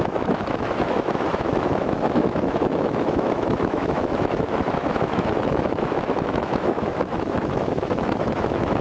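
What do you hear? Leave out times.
Wind rushing and buffeting over the microphone of a motorboat under way, loud and steady, with the boat's engine and water noise beneath it.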